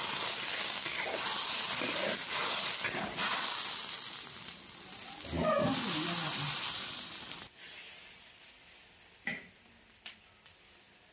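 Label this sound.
boiling wok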